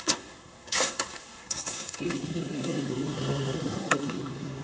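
A few short knocks from junk being handled. Then, about two seconds in, a motor vehicle's engine starts running steadily with an even hum, the loudest sound here.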